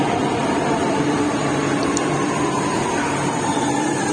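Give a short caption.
Chennai Metro electric train moving along the platform: a loud, steady rumble of wheels and running gear, with the traction motors' whine slowly falling in pitch as the train slows.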